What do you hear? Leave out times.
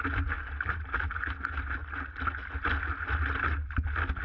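Water rushing and slapping against the nose of a stand-up paddleboard, picked up by a GoPro mounted low on the board, over a constant low rumble. The sound is steady throughout.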